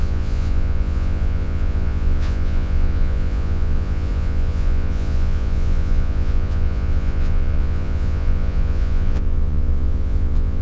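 A farm loader's engine running steadily at one constant speed, a continuous low hum, with a few faint knocks from straw bales being handled.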